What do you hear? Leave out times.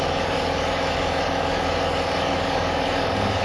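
A motor running steadily with a constant hum.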